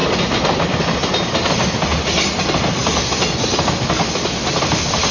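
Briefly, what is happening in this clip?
A JR Freight container train hauled by an EF210 'Momotaro' electric locomotive passing at speed.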